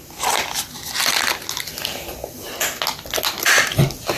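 Crinkling of a plastic candy wrapper, handled in short irregular bursts.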